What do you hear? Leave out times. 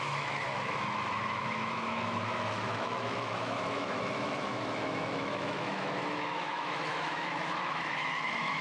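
A pack of front-wheel-drive compact race cars lapping a paved oval, several engines running at once and rising and falling in pitch as they go through the turns.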